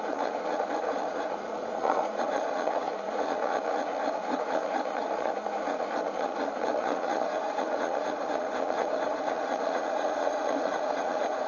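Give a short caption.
Miniature ride-on railway train running steadily along its track: the even mechanical running noise of its drive and wheels on the rails.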